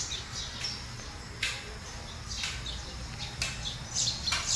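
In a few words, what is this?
cat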